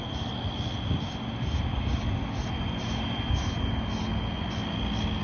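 Groomi deshedding brush scraping through a horse's shedding coat in quick regular strokes, about three a second, over a low rumble of wind on the microphone.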